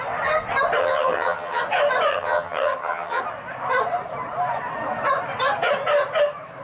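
A pack of hunting dogs yelping and baying together, many overlapping cries with no break.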